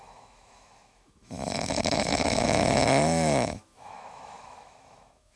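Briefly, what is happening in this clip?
A grey-and-white cat snoring in its sleep.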